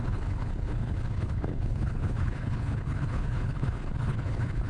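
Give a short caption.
Snowmobile engine running at a steady cruising speed, a constant low drone with no revving.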